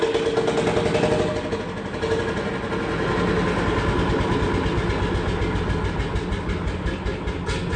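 1938 Lanz Bulldog's single-cylinder two-stroke hot-bulb engine catching and running, with a fast, even beat of exhaust pulses.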